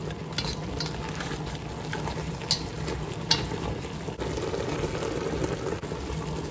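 Chunks of meat sizzling and bubbling faintly in their juices in a stainless steel pot while being browned and stirred with a spatula, with a few light clicks of the spatula against the pot in the first half.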